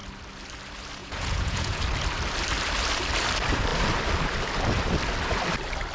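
Wind buffeting the microphone and water rushing and splashing past a small inflatable dinghy under way on an electric outboard. It starts suddenly about a second in, after a fainter steady hum.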